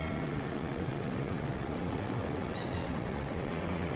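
Steady rushing outdoor background noise of a forest stream, with a short bright ringing tone at the very start.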